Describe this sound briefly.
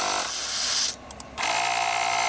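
Slime cordless tire inflator's small battery-powered compressor running steadily as it pumps air into a tire through the valve stem.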